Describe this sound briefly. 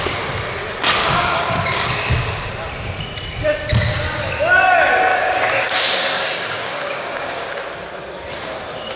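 Badminton doubles play in a large sports hall: sharp racket strikes on the shuttlecock and players' footwork on the court, with players' voices and hall chatter behind.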